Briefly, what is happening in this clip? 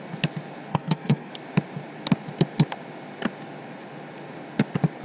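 Typing on a computer keyboard: irregular keystrokes in short runs with pauses between them, over a steady faint hiss.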